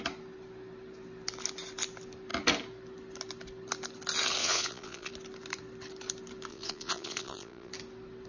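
Foil trading-card booster pack being handled and cut open with scissors: scattered small crinkles and clicks, a sharp tick a little under three seconds in, and a half-second stretch of cutting and crinkling through the foil near the middle.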